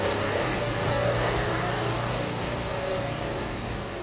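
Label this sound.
air pump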